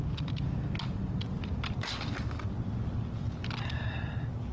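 Mossberg 12-gauge pump shotgun handled after a drop onto leaf-covered ground: a few sharp clicks and knocks as it is lifted and stood back up, the loudest about two seconds in. A steady low hum runs underneath, and a short high tone sounds near the end.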